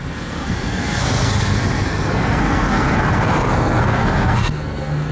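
Street traffic noise, swelling as a vehicle passes and loudest around two and a half to three and a half seconds in. About four and a half seconds in it cuts abruptly to a steady low drone over quieter road noise.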